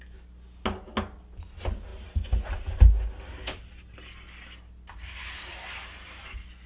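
A cardboard tool box being handled on a wooden tabletop: scattered taps and scrapes, a thud about three seconds in as the box is turned over, then a rubbing hiss near the end as the snug lid slides off.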